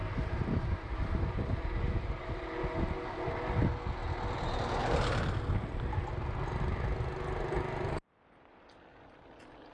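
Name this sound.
wind noise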